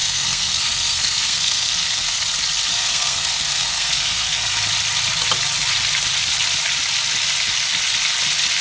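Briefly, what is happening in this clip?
Marinated lizardfish pieces frying in hot oil in a metal wok.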